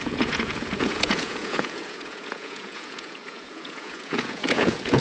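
Mountain bike rolling over a rough bush trail: tyre noise and rattling with scattered sharp clicks, quieter for a couple of seconds in the middle, then a louder run of clatters near the end.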